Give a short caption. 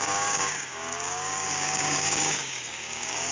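Petrol brush cutter (string trimmer) running at high revs while cutting tall grass.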